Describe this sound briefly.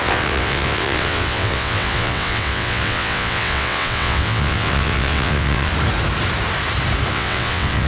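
Class 60 diesel freight locomotive running past with its train of iron ore wagons: a steady rumble of engine and wheels on rail, swelling and easing as the wagons roll by.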